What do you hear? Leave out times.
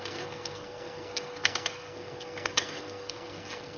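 Vegetable peeler shaving the tough outer layer off an artichoke's base and stem: faint, short scraping clicks at an irregular pace, over a steady faint hum.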